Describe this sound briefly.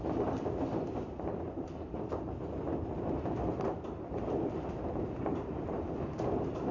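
Shonan Monorail 5000 series suspended monorail train running at speed, heard from inside the front cab: a steady running noise with occasional short knocks and rattles.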